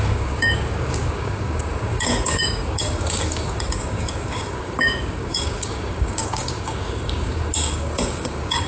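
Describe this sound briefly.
A metal fork and ice cubes clinking against glass as ice is scooped from a glass bowl and dropped into a glass tumbler: irregular sharp clinks with a short ring.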